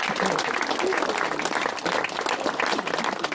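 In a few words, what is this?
applause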